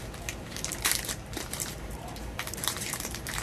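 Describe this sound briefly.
Foil booster-pack wrapper crinkling and crackling as a Magic: The Gathering pack is handled and opened, in short irregular crackles.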